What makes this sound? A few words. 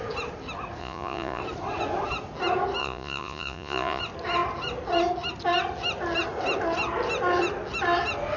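sea lion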